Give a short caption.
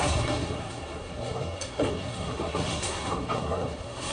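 Bowling alley background: a steady low rumble of lane machinery with scattered knocks and clatters.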